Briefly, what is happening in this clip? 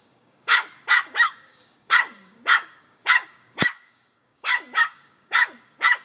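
A toy-breed puppy barking during play: about a dozen short, sharp, high barks in uneven bursts, some in quick pairs and triples.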